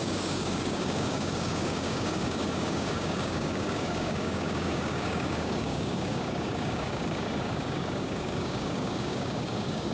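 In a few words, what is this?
surf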